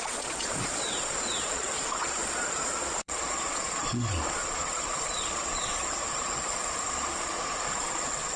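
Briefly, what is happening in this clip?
Insects shrilling in a steady high-pitched drone.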